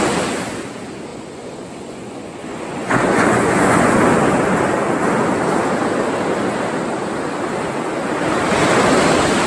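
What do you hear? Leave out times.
Sea surf washing in and out.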